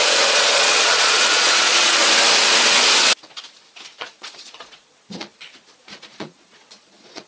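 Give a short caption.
Electric jigsaw cutting a white-faced board along a straightedge guide.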